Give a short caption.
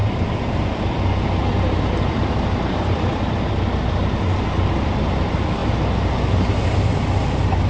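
Scania R490 truck's straight-six diesel engine idling, heard from inside the cab as a steady low hum.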